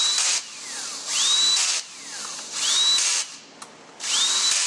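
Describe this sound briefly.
Cordless drill/driver running T27 Torx bolts down into a ZF5HP24 automatic transmission's valve body, one bolt after another.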